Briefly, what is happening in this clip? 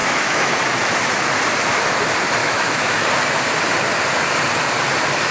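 Waterfall pouring down a rock cliff into a boulder pool.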